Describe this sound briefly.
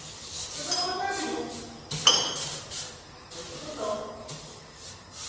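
Cement mortar being worked and scraped with a trowel on a concrete floor.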